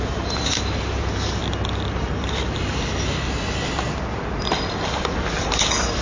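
Cats eating dry kibble from plastic tubs: faint crunching with a few sharp clicks, the loudest about half a second in and a short cluster near the end, over a steady low background noise.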